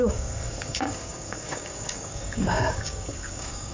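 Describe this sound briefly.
Steady high-pitched drone of insects, with a few sharp clicks of chopsticks against bowls and a couple of brief vocal sounds from the diners.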